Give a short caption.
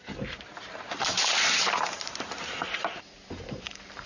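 A car tyre rolling slowly over objects on asphalt, crushing them one after another with crackling and crunching.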